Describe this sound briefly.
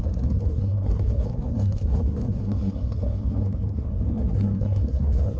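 Bicycle ridden over cobblestones: a steady, heavy low rumble of the bike and camera shaking and rattling on the stones, with wind on the microphone.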